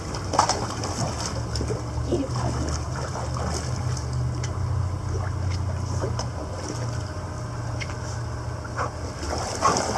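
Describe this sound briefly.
Shallow pool water splashing and sloshing as a small Scottish terrier wades and plays with a ball.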